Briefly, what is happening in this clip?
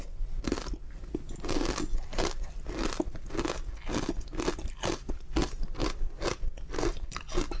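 Hard ice coated in matcha powder being bitten and chewed.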